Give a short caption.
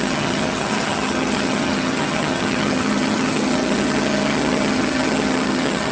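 Woodland Mills HM130 Max portable bandsaw mill running steadily with its engine under load as the band blade saws through a large Douglas fir log.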